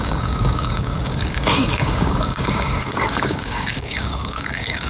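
Close-up chewing and crunching of a candy that turns into gum, with small mouth clicks, faint over a steady low rumble.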